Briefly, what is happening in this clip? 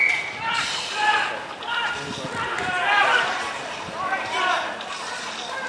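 Players and spectators calling out across the ground during an Australian rules football game.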